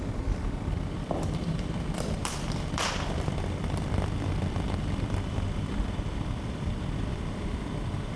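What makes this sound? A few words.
camcorder noise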